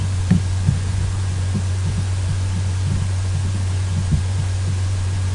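Steady low electrical hum picked up by the recording microphone, with faint, soft low thumps scattered through it.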